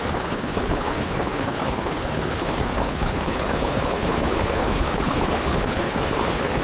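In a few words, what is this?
rain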